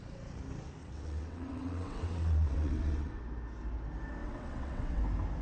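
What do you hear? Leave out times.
Street traffic.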